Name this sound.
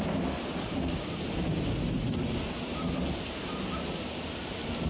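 storm wind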